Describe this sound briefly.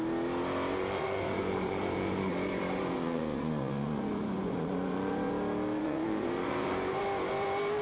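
Stock car's engine heard from inside the cockpit at racing speed. It runs loud and steady, its revs climbing and falling several times as the car laps the oval.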